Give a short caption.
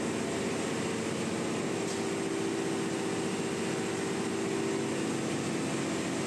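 Heavy engine-room machinery running steadily: a loud, even drone with several steady hums under a wide hiss, from the running engine and its gearbox.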